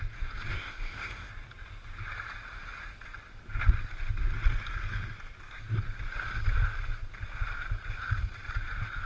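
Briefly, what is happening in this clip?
Skis hissing and scraping over hard, chopped-up piste snow during a downhill run, swelling and fading with each turn, while wind buffets the camera microphone in uneven gusts.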